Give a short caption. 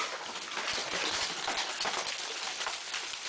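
Ice axe picks and crampon points striking and breaking into frozen waterfall ice, a string of sharp separate blows.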